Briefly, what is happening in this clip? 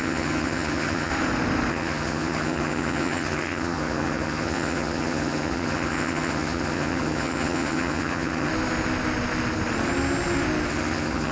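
ZMR-250 racing quadcopter's electric motors and propellers whining in flight, recorded on the quad itself, over a steady rush of air.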